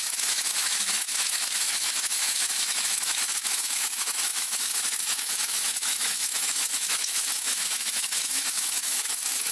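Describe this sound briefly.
Heavy rain pelting down on cars, leaves and tarmac: a loud, steady, dense crackle of drops that does not let up.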